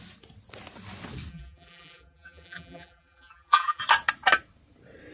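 Small metal tin being handled, giving a quick cluster of four or five sharp metallic clicks about four seconds in, after faint rustling.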